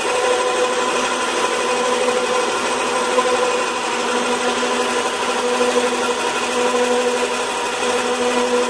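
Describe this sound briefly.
Cetec SM10 airless paint sprayer running while spraying: a steady hum from its 750 W electric motor and pump under the hiss of paint leaving the gun.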